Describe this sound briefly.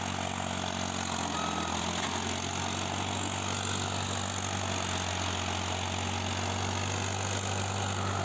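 New Holland 5500 tractor's diesel engine running steadily at a constant pitch while hauling a heavily loaded sugarcane trailer, working hard under a load heavy enough to lift the tractor's front wheels.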